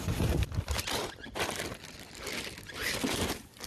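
Clear plastic packaging crinkling and rustling in irregular bursts as a packaged dog harness is handled.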